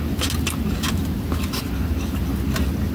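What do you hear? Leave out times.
Eating from a styrofoam takeaway box: a plastic fork clicking and scraping against the foam, with chewing, in scattered sharp clicks over a low steady rumble of the car.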